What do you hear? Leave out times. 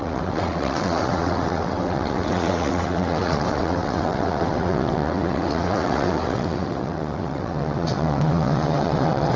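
Wind buffeting the microphone and harbour water lapping, over a steady low drone of ship engines.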